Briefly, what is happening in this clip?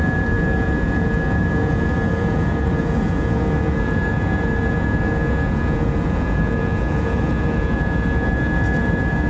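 Airbus A320 cabin noise heard from a window seat: the jet engines running steadily on the ground, a loud even roar with a thin steady high whine over it.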